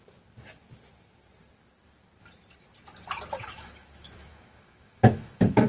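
Water poured briefly into a cup, followed near the end by several loud knocks and clunks as things are handled and set down on a desk.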